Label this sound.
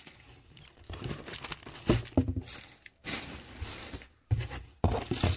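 plastic packaging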